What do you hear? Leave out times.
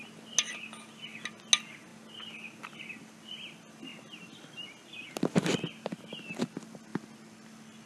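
Metal rod clinking and scraping against the cast-iron cylinder of an engine block while prodding a burning rag.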